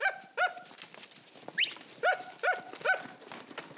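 A dog barking in two quick runs of three short barks, with a short rising yelp between them.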